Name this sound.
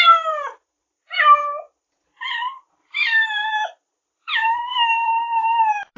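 cat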